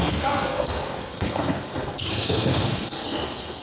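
Basketball players' sneakers squeaking on a hardwood gym floor in short, high-pitched chirps, with the ball bouncing, during a live drill possession.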